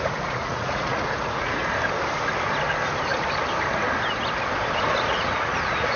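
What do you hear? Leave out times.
European bee-eaters calling: many short rolling calls, repeated throughout over a steady background hiss.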